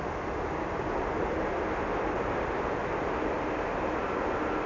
Maintenon, France - Dog barking
A dog is barking because of boredom.